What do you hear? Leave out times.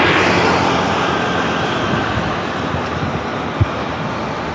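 Street traffic heard from a moving bicycle: a steady rush of road and wind noise.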